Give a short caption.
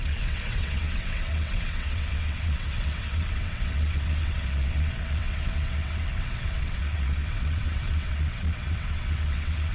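International Harvester tractor travelling down the road, its engine running over a loud, steady low rumble.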